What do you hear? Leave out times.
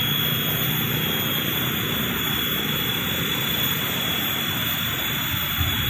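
Field ambience of an insect chorus: a continuous high-pitched tone over a steady hiss.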